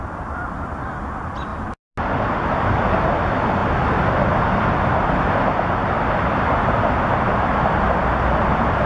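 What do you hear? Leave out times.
Steady roar of distant road traffic.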